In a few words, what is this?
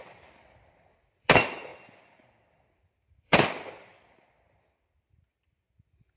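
pistol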